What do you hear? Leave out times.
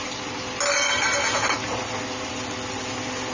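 Wooden spatula stirring chopped tomatoes and chicken in a granite-coated nonstick pot.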